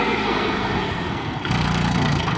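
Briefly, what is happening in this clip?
Tractor diesel engines running.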